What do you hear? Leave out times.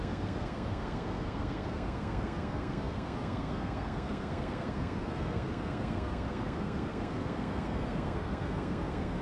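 Steady rushing wind buffeting the microphone, heaviest at the low end.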